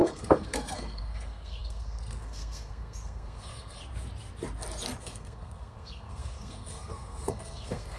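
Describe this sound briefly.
Hand food preparation on a wooden board.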